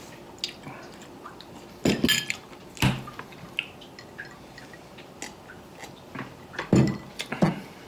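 Close-miked eating and drinking mouth sounds, broken by a few sharp knocks as a ceramic bowl and then a glass are set down on a table; the loudest knock comes about seven seconds in.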